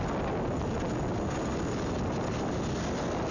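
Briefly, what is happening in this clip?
Wind rushing over the microphone of a moving e-bike, a loud, steady noise mixed with passing road traffic.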